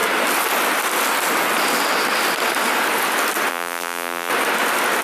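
Chicken thighs and peppers sizzling on a wire grill over a campfire: a steady hiss with a few small crackles and pops.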